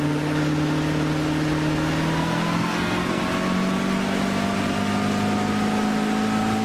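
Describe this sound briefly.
Polaris snowmobile's two-stroke engine running as the sled skims across open water.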